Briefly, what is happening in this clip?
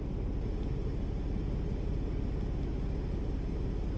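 Ford Bronco's engine idling steadily, a low, even running sound.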